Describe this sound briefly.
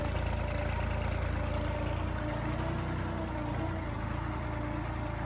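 Farmtrac diesel tractor engine running steadily under load, heard close from the driver's seat while it drags a plank leveller through loose soil.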